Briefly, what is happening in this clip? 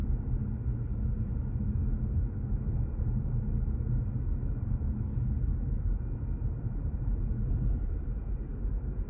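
Steady low rumble of a car in motion: engine and road noise, with a faint engine hum whose pitch holds level for long stretches.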